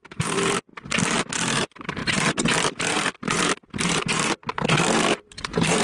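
Cordless impact driver run in a quick series of short bursts, each stopping sharply, driving in the screws that join the two halves of a washing-machine tub.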